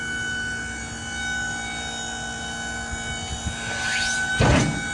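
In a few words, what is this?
sawmill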